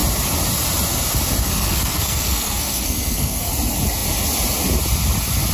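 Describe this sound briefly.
Sea surf breaking and washing up on a sandy beach in a steady rush, with wind rumbling on the microphone.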